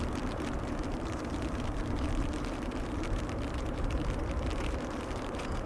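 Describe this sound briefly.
Boeing 777F's twin GE90 jet engines at taxi power as the freighter rolls slowly along the taxiway: a steady jet whine and rush.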